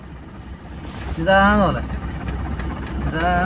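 A person's voice in two short phrases, about a second in and again near the end, over a steady low rumble.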